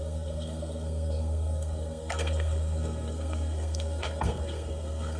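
A few sharp knocks and clicks of cooking things being handled and set down on a wooden camp table, one about halfway through and two close together near the end, over a steady low hum.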